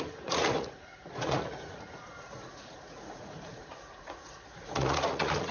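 Large blue plastic silage drum being turned and shifted on paving, making hollow scraping rumbles in bursts: one at the start, two more about a half and one and a half seconds in, and a longer one about five seconds in.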